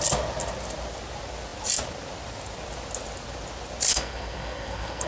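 Lock pick working the pins inside a Medeco biaxial 6-pin lock: three faint clicks about two seconds apart, with a fainter tick between the second and third.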